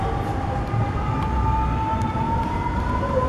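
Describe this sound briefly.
Low rumble of distant street traffic with one long whine that slowly rises in pitch, in the manner of a far-off siren.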